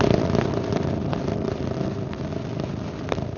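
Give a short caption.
Ariane 5 rocket roaring at liftoff, its Vulcain core engine and two solid rocket boosters firing.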